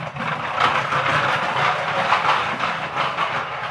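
Rubber-band-powered plastic toy tractor rolling across a wooden parquet floor, its hard plastic wheels and body giving a continuous rattle that swells about a second in and then eases slightly.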